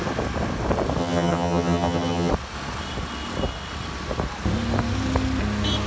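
Road traffic noise of cars and motorbikes on a busy road, heard from a moving vehicle. About four and a half seconds in, a steady low hum with several held tones comes in.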